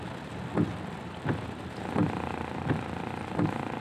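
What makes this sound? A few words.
windshield wiper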